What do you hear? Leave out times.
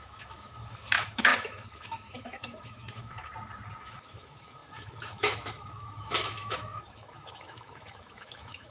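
Water in a large steel cooking pot, with liquid pouring and splashing into it and a few short knocks and clinks of utensils against the pot, over a low steady hum.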